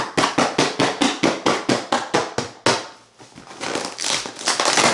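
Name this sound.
scissors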